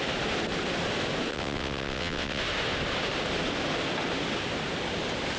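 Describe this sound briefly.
Steady rush of a river's foaming current over rocks, with wind on the microphone.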